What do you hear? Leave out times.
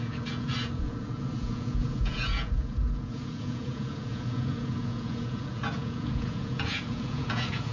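Shrimp sizzling on the hot grate of a pellet grill as they are laid out with metal tongs, with scattered sharp clicks of the tongs on the grate over a steady low hum.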